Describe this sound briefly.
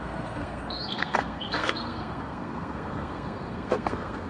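Outdoor park ambience.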